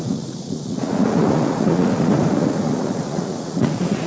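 Thunder rumbling low and continuous, growing louder about a second in, with rain falling.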